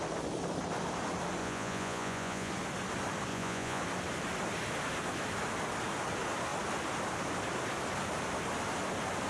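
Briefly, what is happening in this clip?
Steady rushing wind noise over the microphone of the R300 track car at speed, drowning most of the car's sound.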